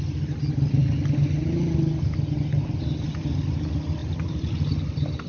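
Motorbike engine running steadily at low speed.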